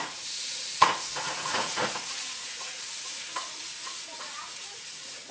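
Sausages sizzling in a frying pan, with a scattering of sharp knocks and scrapes of a utensil against the pan as they are turned. The loudest knock comes about half a second in.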